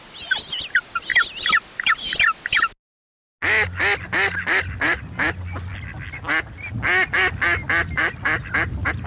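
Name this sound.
duck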